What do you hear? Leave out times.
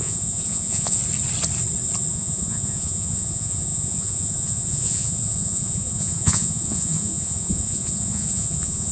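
Steady drone of insects, one unbroken high-pitched whine, over a low outdoor rumble.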